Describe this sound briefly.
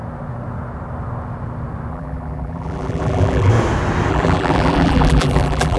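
A car drives up close.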